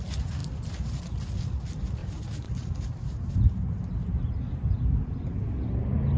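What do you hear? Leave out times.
Steady low rumble of road traffic and outdoor wind.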